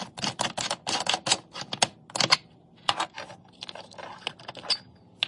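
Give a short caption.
Rapid clicks and clinks of a metal moka pot being handled and taken apart, the top chamber coming off the base.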